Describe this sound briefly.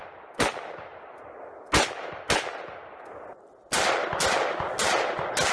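AR-15 rifle in .223/5.56 firing about ten single semi-automatic shots at an uneven pace, each a sharp crack with an echoing tail.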